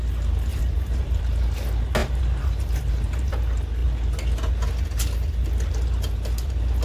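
Metal ladle stirring soupy chana dal and masala in a frying pan: wet sloshing, with a few light clinks of the ladle against the pan, over a steady low hum.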